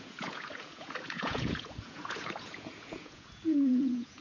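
Creek water splashing and sloshing in short irregular bursts as a hooked brown trout is handled and let go in the stream, with a brief low voiced 'mm' near the end.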